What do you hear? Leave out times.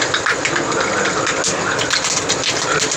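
Mustard seeds popping in hot oil in a kadai.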